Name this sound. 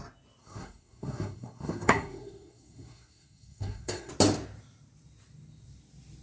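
scissors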